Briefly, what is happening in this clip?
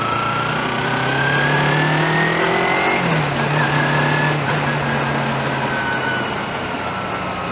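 A vehicle's engine pulling away and accelerating through the gears.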